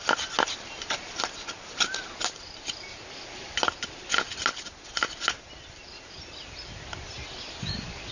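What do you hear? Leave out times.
Cleaver blade striking thin bamboo sticks against a round wooden chopping block.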